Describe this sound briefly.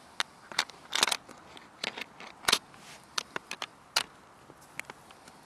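Split-monoski attachment plate with cam lever being handled and fitted onto the board: a series of irregular sharp clicks and clacks of hard parts knocking together.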